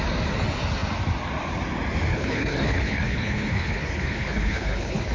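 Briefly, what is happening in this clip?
Road traffic on a wet road: the tyres of passing cars hiss in slow swells, over a steady low rumble of wind on the microphone.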